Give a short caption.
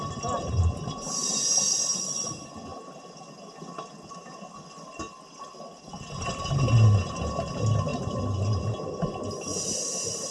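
Scuba diver breathing underwater through a regulator.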